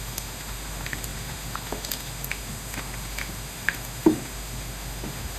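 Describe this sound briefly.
Beef pastels deep-frying in hot oil in a pan: a steady sizzle with scattered crackles and pops.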